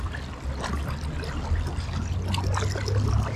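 River water running, with a steady low rumble and scattered short clicks.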